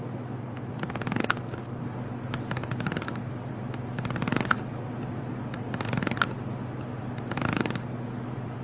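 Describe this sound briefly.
A hand tapping and handling an object held close to the microphone.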